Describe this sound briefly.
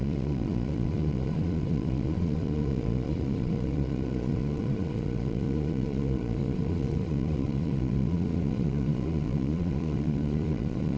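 Steady cabin noise inside a Boeing 737-800 descending: a low, even rumble of airflow and the CFM56-7B turbofan engines, with faint steady engine tones over it.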